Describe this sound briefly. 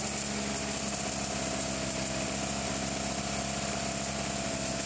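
Fiat 500's 479 cc air-cooled two-cylinder engine running steadily on its first start after a rebuild, pretty rough.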